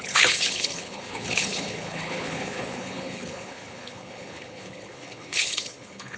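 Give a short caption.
Water dripping and trickling off a freshly rinsed pressure-washer pump onto a wet concrete floor, with a few short, irregular splashes.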